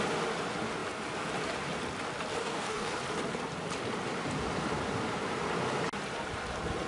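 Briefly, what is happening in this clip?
Small ocean waves washing onto the shore.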